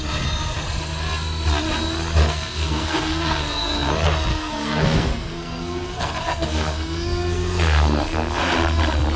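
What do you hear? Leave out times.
Blade Fusion 550 electric R/C helicopter spooling up.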